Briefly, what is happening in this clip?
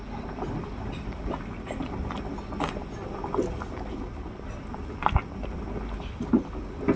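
Sinigang broth with fish and shrimp at a boil in a stainless steel pot, a steady bubbling.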